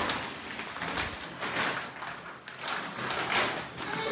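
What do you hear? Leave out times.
Plastic packaging of a rolled, compressed mattress rustling and crinkling as the bundle is dragged and pushed across a tiled floor, with knocks and thumps as it is handled.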